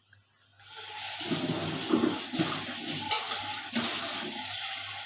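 Water running from a tap into a container, starting suddenly about half a second in and going on steadily.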